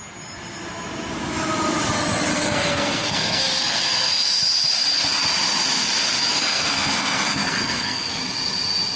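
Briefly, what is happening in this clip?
Electric locomotive hauling a passenger train past at speed.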